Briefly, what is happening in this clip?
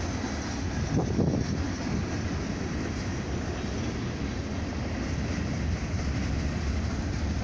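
Mixed freight train cars rolling past on the rails: a steady rumble and clatter of steel wheels.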